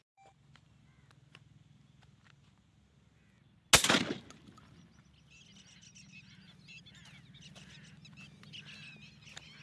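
A single 12-bore shotgun shot about four seconds in, ringing off for about half a second. Soon after, birds call in a busy chorus of short rising and falling chirps.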